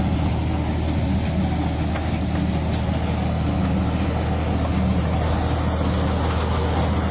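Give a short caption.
Tractor engine running steadily under load as it drives a rotary brick-moulding machine, with a few faint knocks at irregular intervals.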